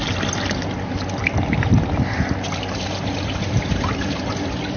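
Water from a hose pouring and trickling into a large steel basin of wheat grain as it is washed, the grain and water stirred by hand, with a louder splash about two seconds in.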